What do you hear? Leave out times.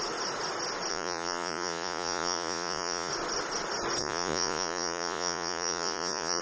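Crickets chirping steadily in the background, a fast high pulsing over a faint hiss.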